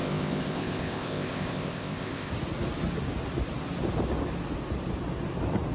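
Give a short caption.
Low, steady drone of a ferry's machinery.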